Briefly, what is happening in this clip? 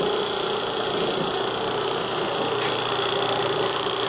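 Belt-driven meat grinder running: a 1725 RPM electric motor turning a two-stage V-belt and pulley reduction down to about 64 RPM at the grinder, a steady mechanical hum.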